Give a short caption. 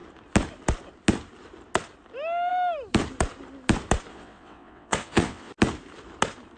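Consumer firework going off on the ground.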